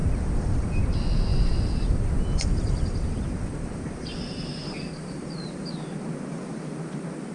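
A bird calling twice in short buzzy phrases, with one sharp click between the calls. Wind rumbling on the microphone fades out about halfway through.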